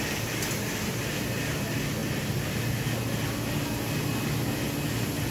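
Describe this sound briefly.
Steady rushing of air from large warehouse ventilation fans.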